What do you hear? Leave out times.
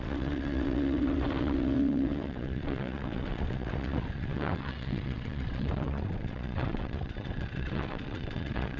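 Trail motorcycle engine running while riding, its note rising and falling as the throttle is opened and closed, over a constant low rumble.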